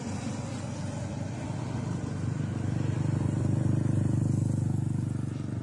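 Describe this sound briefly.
Jet engines of a twin-engine airliner on landing approach passing low overhead.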